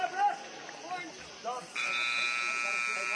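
A buzzer horn sounds one steady blast about a second and a half long, starting a little past halfway through. Shouting voices come before it.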